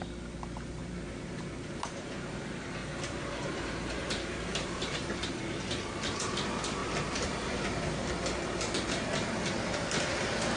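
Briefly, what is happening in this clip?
HO scale model train running on Bachmann E-Z Track.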